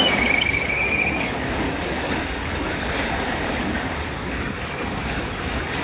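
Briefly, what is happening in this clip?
Sea surf washing steadily, with wind.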